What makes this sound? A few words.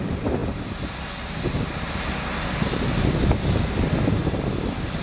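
work train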